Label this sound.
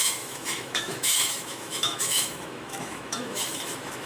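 ladle stirring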